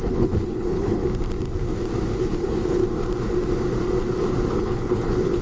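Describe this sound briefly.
Steady road and engine noise inside a car cabin at highway speed, picked up by a windshield dashcam's microphone, mostly low rumble, with a faint, steady, high-pitched tone above it.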